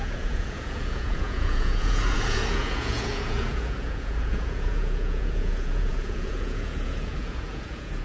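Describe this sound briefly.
Natural-gas city bus passing close by.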